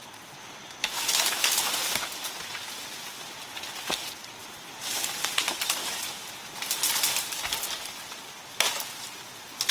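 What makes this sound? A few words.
machete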